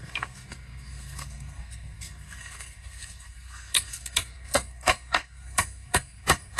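A hammer striking a wooden plank: ten sharp blows at about three a second, starting about halfway through, some with a short metallic ring.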